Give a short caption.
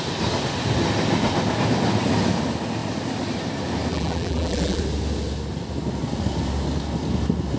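Indian Railways express train passing through a station at speed: the locomotive horn sounds a short blast.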